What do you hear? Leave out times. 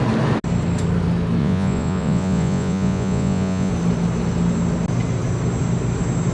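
Motorized persimmon-peeling machine running: a persimmon spins on its spindle while a blade shaves off the peel.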